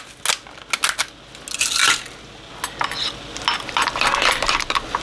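Metal fork clinking and scraping against a small ceramic bowl while stirring a thick blue cheese and sour cream dressing. The clinks are scattered at first and come thick and fast over the last couple of seconds.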